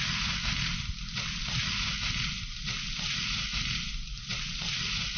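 A high, continuous insect drone, like cicadas, swelling and easing a little over once a second over a low rumble. A short rising tone comes near the end.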